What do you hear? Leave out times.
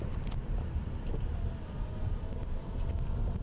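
Steady low rumble of engine and road noise heard inside a moving car's cabin.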